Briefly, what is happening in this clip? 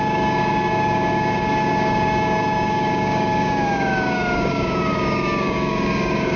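Steady drone of a river boat's engine under way.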